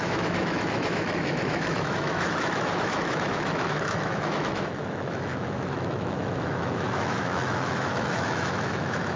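Piston-engine propeller aircraft in flight, its engines running with a steady drone.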